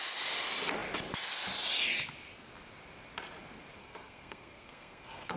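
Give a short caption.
Air-hydraulic rivet gun setting a rivet: a click.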